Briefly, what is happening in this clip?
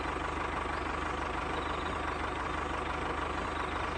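Tractor engine idling steadily, a constant low mechanical running sound with no change in pitch.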